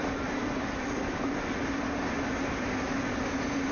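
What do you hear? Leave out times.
Electric-locomotive-hauled train of empty Chiki 5500 long-rail flat wagons rolling slowly past.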